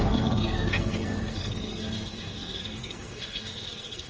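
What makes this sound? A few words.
insects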